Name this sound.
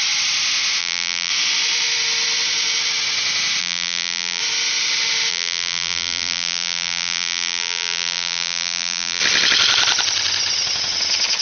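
toy coaster machinery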